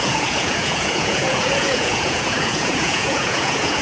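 Heavy rain pouring down onto flooded pavement, a steady even hiss.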